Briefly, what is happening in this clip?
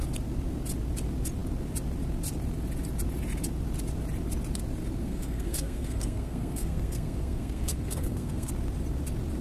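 Steady low background rumble with many faint, scattered high-pitched ticks over it.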